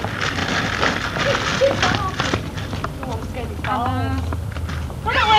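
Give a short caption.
Indistinct voices, several short bursts of talking or calling that the words cannot be made out from.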